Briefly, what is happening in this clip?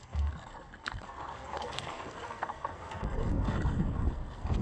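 Kayak on the water: paddle splashes and drips.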